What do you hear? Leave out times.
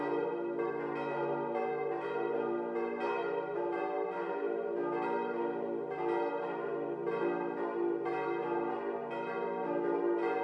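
Four hard-cast-iron church bells by Weule (1949), tuned d', f', g' and b', swinging in full peal with overlapping strokes at a steady level. Their strike tones sit out of line with one another, a distorted strike-tone line in these ageing iron bells.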